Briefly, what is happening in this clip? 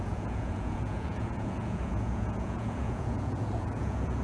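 Engine and road noise from inside a moving bus: a steady low drone with rumbling tyre noise.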